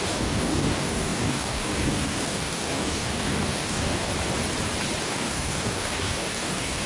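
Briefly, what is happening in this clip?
Heavy rain falling steadily, with thunder.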